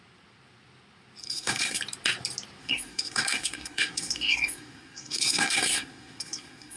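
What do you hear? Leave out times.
Plastic clicking from a Respimat soft mist inhaler being primed over and over: the clear base twisted with runs of ratchet clicks until it clicks into place, the cap flipped, and the dose release button pressed with a sharp click, in three rounds. A few short high squeaks come in among the clicks.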